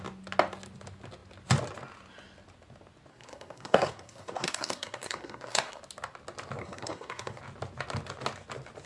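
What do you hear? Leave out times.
Thin plastic blister pack crinkling and crackling as a knife blade cuts along its edge.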